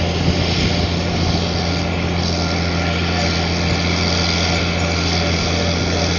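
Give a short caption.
Steady drone of a car on the move, heard from inside the cabin: a constant low engine hum with road and tyre noise.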